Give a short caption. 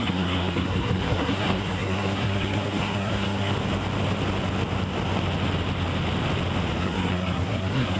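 Electric motor and propeller of a HobbyZone Super Cub RC plane (E-flite Park 480 motor) running steadily in flight, heard from on board with wind rushing over the microphone.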